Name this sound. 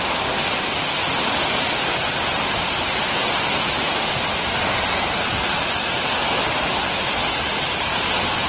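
fire hydrant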